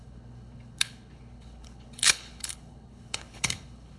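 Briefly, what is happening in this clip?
Sharp clicks and snaps of a hand wire stripping and crimping tool working a red battery cable and crimping a yellow ring terminal onto it.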